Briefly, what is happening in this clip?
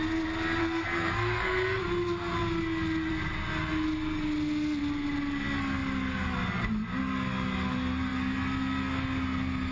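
Onboard sound of a Kawasaki ZX-10R's inline-four engine under hard riding on track, its pitch climbing steadily and dropping at a few points before climbing again, over steady wind noise.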